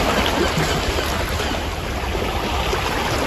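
Small waves breaking and washing up on a shingle beach at the water's edge: a steady rushing wash of surf.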